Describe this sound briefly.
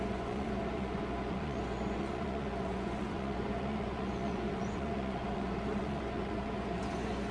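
Steady low hum with hiss: constant background room noise. No distinct ticking stands out.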